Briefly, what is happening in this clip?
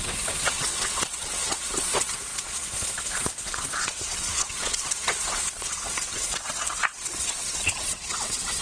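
Meat sizzling on a Korean BBQ grill plate over a portable gas burner: a steady frying hiss with constant small crackles and pops.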